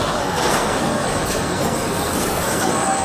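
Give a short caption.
Car assembly-line machinery running.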